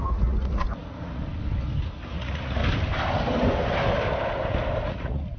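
Cabin noise of a 1993 Ford Explorer on the move, a low engine and road rumble that cuts off about half a second in. A rushing noise then swells for a couple of seconds and stops suddenly.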